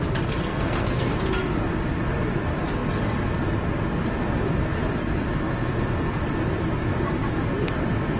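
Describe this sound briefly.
Steady low drone of the car ferry's engines and machinery heard inside the passenger deck.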